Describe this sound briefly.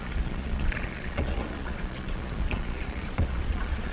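Kayak paddle strokes in calm water.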